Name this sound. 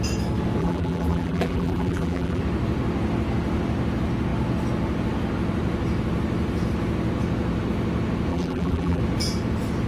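engine-room machinery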